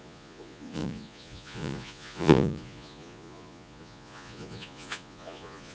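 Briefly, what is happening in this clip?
A few sharp knocks and scrapes of a cleaver and knives cutting pineapple.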